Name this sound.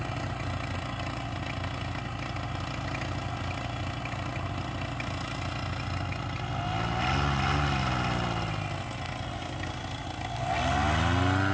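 paramotor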